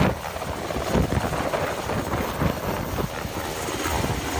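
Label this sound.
helicopter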